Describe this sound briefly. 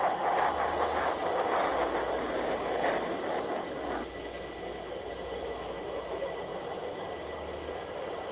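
Fighter jet engines roaring as the aircraft flies past.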